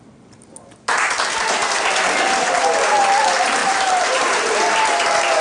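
Applause starts suddenly about a second in and carries on steadily, with a single wavering tone running over it.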